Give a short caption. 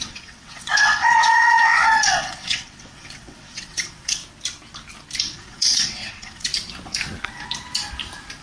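Close-up eating sounds of people eating rice and curry with their hands.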